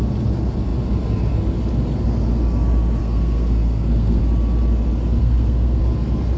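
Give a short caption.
Engine and road noise of a moving vehicle heard from inside it: a steady low rumble with tyre hiss, and a faint high whine that wavers slightly.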